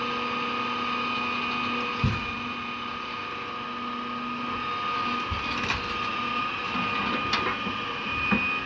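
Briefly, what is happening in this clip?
Hitachi EX200 excavator's diesel engine running steadily, with a steady high whine over it and a few sharp knocks spread through.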